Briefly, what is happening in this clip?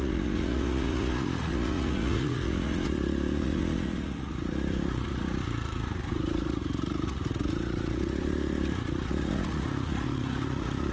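Dirt bike engine heard close up while riding, its pitch rising and falling over and over as the throttle is worked on rocky singletrack.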